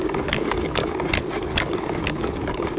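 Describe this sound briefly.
Engine of a slow-moving follow vehicle running with a steady drone, mixed with wind on the microphone and many small clicks and rattles.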